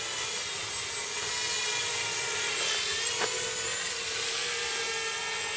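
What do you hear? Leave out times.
Tarot 280 FPV racing quadcopter's four electric motors and propellers whining in flight, the pitch rising and falling with throttle and the sound swelling and fading as the drone passes near and away.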